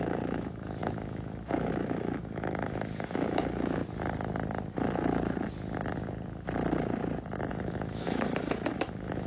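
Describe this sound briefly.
Domestic cat purring close to the microphone.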